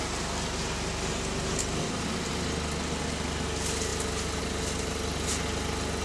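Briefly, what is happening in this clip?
Inside a Go-Ahead London Alexander Dennis Enviro200 single-deck bus, XFE-converted with a hydraulic cooling fan, standing still with its diesel engine idling.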